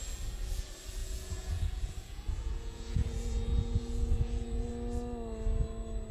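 Electric brushless motor and propeller of a large FMS Extra 330 RC aerobatic plane on 12S power, a whine that climbs in pitch about two and a half seconds in, holds, then drops back a little past the five-second mark as the throttle changes. Low gusty rumble and a few thumps of wind on the microphone lie underneath.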